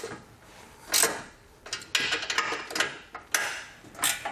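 Hand socket ratchet clicking in short, uneven runs as bolts are snugged loosely, metal on metal.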